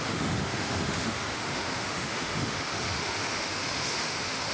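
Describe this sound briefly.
Torrential rain pouring down steadily, with gusts of wind buffeting the microphone.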